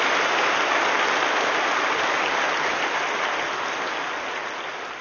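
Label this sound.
audience applause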